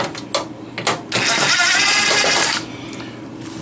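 A Craftsman cordless drill/driver runs for about a second and a half, backing a screw out of a microwave's steel wall-mounting plate. A few light clicks come before it.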